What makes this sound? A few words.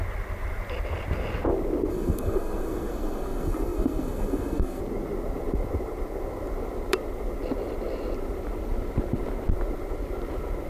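camera handling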